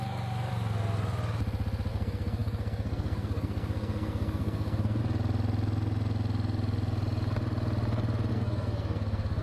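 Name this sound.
ATV engine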